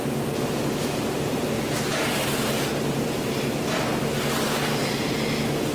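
Heavy breathing after exertion: two soft, rushing exhales about one and a half and three and a half seconds in, over a steady low room hum.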